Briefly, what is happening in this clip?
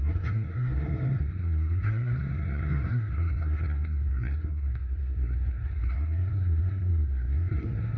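The turbocharged twin-cylinder engine of a Polaris RZR XP Turbo side-by-side, heard from inside the cab while racing, its pitch climbing and falling again and again as the throttle opens and closes. A few sharp knocks cut through.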